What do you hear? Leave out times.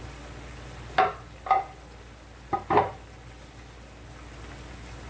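Bamboo shoots and chicken simmering in sauce in a frying pan on a gas stove, with a steady hiss.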